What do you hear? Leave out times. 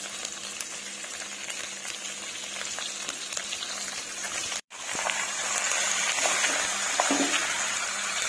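Raw chicken pieces and sliced garlic sizzling in hot oil in a wok: a steady crackling hiss with scattered small pops and clicks.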